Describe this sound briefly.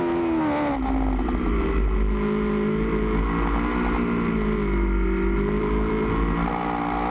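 2016 Aprilia Tuono V4 1100 Factory's V4 engine, breathing through a baffled Austin Racing GP1R aftermarket exhaust, revving hard and dropping back over and over as the rider accelerates, shifts and brakes.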